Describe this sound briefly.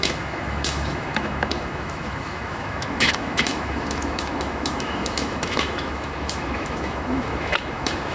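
Food preparation sounds: scattered sharp knocks and taps.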